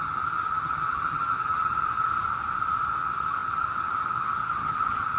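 Chorus of Brood II periodical cicadas (Magicicada): a dense, continuous drone held at one steady pitch, with no breaks.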